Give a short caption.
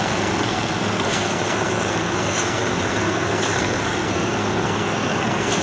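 A paddy thresher driven by a tractor engine runs steadily as rice sheaves are fed into its spinning drum, making a loud continuous machine drone.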